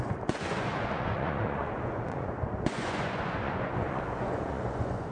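Daytime fireworks display: aerial shells bursting overhead in a dense, continuous rolling rumble of reports. Two sharper, louder bangs stand out, one just under half a second in and another about two and a half seconds in.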